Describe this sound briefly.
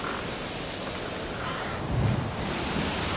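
Heavy rain pouring steadily onto paving and foliage, a dense, even hiss.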